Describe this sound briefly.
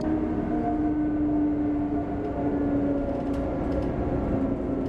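Interior running sound of a Sotetsu 9000 series electric train with Hitachi IGBT-VVVF inverters.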